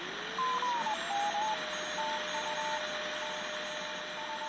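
Shortwave radio static hiss, with a heterodyne whistle that glides up in pitch and settles into a steady tone about a second in, while a second, higher tone keys Morse code in short and long beeps.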